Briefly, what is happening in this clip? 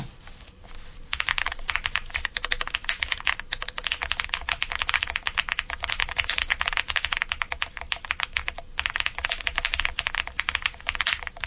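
Fast typing on an Owlab Spring Alice-layout mechanical keyboard with lubed C3 Banana Split linear switches, an FR4 plate, GMK keycaps and foam dampening: a dense run of keystrokes with a few short pauses.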